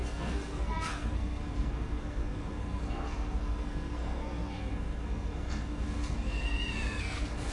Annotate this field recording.
Gravação do ambiente doméstico com outros sons das casas vizinhas e pessoas na rua.